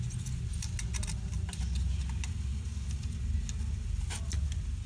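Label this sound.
circuit board handling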